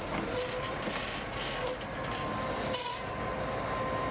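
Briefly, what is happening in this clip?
CSX EMD diesel locomotives and gondolas rolling slowly past on jointed track. The engines run under a rumble of steel wheels, with scattered clicks over the rail joints.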